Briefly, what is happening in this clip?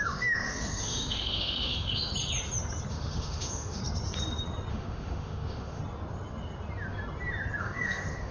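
Birds chirping and calling.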